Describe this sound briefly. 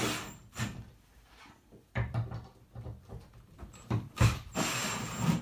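Metal hardware scraping, rubbing and knocking against a ceiling electrical box as a fan adapter plate is fitted, in several spurts.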